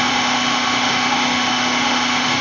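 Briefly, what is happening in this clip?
Milling machine running steadily.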